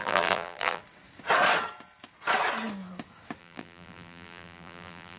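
Scraping and clicking of a small pot being worked by hand: a few sharp clicks at first, two louder scraping rushes about a second and a half and two and a half seconds in, then a faint steady hiss.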